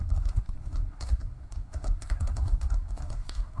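Typing on a computer keyboard: a run of quick, irregular key clicks with a brief pause about one and a half seconds in, over a low steady hum.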